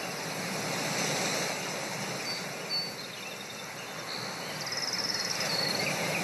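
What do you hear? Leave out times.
Ocean-voyage ambience soundscape.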